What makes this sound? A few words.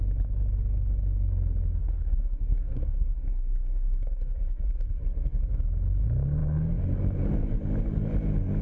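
ATV engine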